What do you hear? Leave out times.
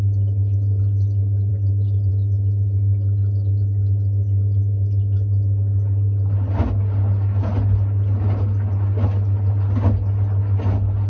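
Siemens iQ700 washing machine starting its final spin: the drain pump hums steadily while rinse water rushes out.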